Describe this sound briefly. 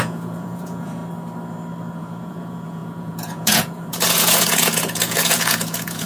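Baking parchment and a baking tray being handled.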